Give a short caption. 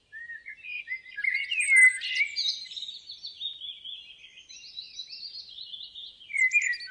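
Songbird singing.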